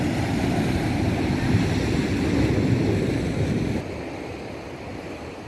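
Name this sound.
wind and surf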